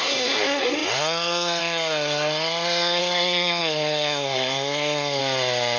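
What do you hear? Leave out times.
Chinese-made 54 mm chainsaw revved up and down in quick throttle blips.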